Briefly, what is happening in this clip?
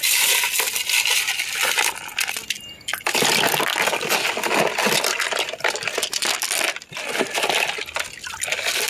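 Water splashing and sloshing as tumbled stones are swished in a bucket to rinse off the polish, with scattered clicks of stones dropped into a plastic colander.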